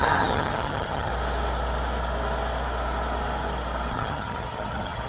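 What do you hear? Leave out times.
Cummins diesel engine of a Case IH 9270 Steiger tractor idling steadily with a low hum.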